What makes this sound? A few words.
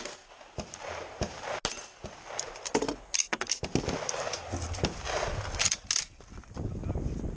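gunfire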